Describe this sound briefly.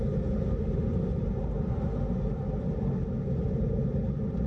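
Hyundai IONIQ 5 electric car on the move, heard from inside its front trunk: a steady, heavy low rumble of motor and road noise, with faint steady tones from its pedestrian warning sound (VESS).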